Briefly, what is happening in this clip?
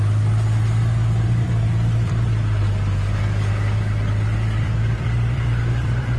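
Side-by-side UTV driving over a rough dirt farm track: a steady engine drone whose low hum shifts in pitch a few times as the speed changes.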